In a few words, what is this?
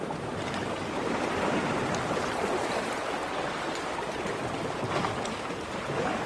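sea waves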